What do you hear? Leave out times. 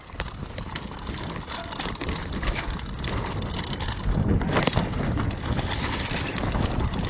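Mountain bike rolling down a loose dirt trail: tyres crackling over dirt and stones, the bike rattling, and wind rushing over the microphone.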